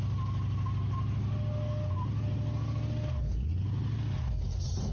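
Old Ford pickup truck's engine held at high revs in a burnout, with the rear tyres spinning on the pavement. About three and a half seconds in, the revs drop and the engine settles to a lower rumble.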